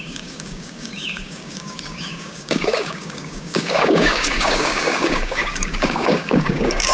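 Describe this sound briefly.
Birds calling.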